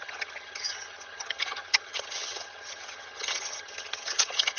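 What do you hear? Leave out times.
Crinkling and rustling of a plastic bag of ground coffee being handled and tipped into a drip coffee maker's filter basket, in uneven bursts with several sharp clicks, over a faint steady hum.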